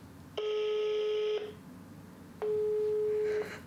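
Telephone ringing tone of an outgoing call to a pizzeria, played through a mobile phone's speaker: a steady beep about a second long, heard twice a second apart, as the call waits to be answered.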